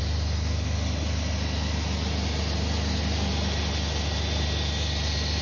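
The 4.3-litre engine of a 1986 Maserati 4x4 concept car idling steadily with its hood open, a constant low drone.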